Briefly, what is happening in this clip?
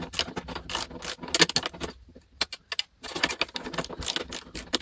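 Ratchet wrench clicking rapidly as it backs out tight, bent screws from an electric motor's end housing, played back sped up so the clicks run together into a fast chatter, broken by a few short pauses.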